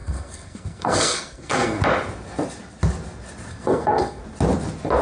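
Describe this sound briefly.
Wooden rolling pin knocking and rolling on a stainless-steel worktop as laminated dough is rolled out.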